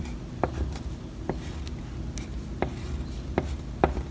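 A black wax crayon writing block letters on paper, with faint scratchy strokes and a light tick each time the crayon meets the page, about six times.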